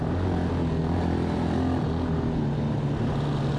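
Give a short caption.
Taotao ATV's small single-cylinder engine running under way. Its engine note rises and falls as the throttle changes.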